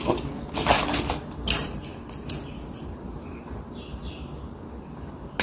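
Thin plastic bag crinkling in a few short rustles, the loudest about two seconds in, as the pickled cabbage is shaken out of it; then quieter handling with one more brief rustle near the end.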